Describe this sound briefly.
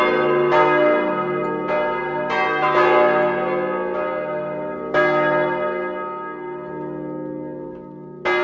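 Swinging church bells, cast in 1949 by Petit & Gebr. Edelbrock, struck by their clappers in a peal.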